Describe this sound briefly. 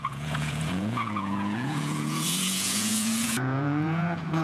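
Rally cars on a tarmac track.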